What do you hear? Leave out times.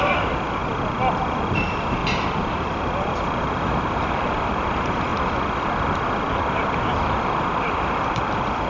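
Open-air soccer match ambience.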